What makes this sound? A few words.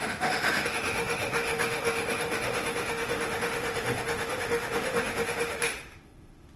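hand saw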